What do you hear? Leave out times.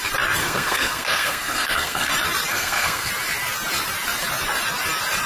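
Radio-controlled truck driving slowly over gritty concrete: a steady gritty hiss.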